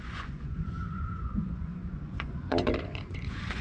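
A single sharp click of a mini-golf putter striking the ball, followed moments later by a brief loud vocal exclamation.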